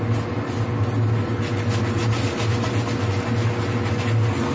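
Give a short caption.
Shaving brush swirling lather over a stubbled face: a soft, scratchy brushing in repeated strokes, over a steady low hum.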